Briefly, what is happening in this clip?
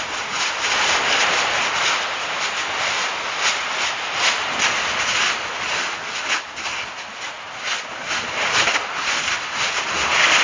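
Crackling and popping from a creeping lava flow and the brush and wooden utility pole burning at its front, over a steady hiss.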